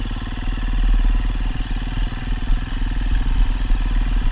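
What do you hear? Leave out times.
Single-cylinder off-road motorcycle engine running at low revs with a steady, rapid pulsing, heard from the rider's own bike.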